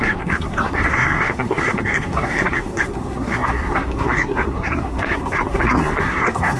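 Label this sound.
duck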